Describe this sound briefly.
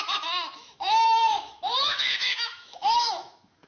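A baby's hysterical belly laugh.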